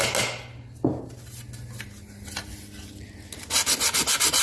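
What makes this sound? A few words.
hand sanding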